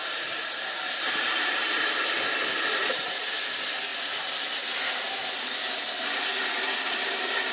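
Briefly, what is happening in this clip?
Steam locomotive No. 1744, a Gresley N2 0-6-2 tank engine, hissing steam.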